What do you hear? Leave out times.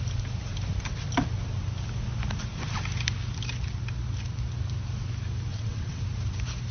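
Black Labrador puppies playing on grass: faint scattered rustles and small clicks from paws and a plush toy being mouthed and tugged, over a steady low hum.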